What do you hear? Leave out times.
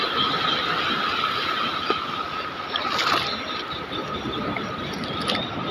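Feet in flip-flops wading through ankle-deep seawater over a rocky reef flat, with light sloshing and a few clicks, over a steady hiss and a constant high hum.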